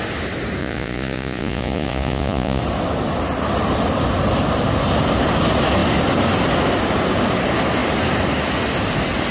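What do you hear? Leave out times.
Ocean surf breaking and washing up a sandy beach.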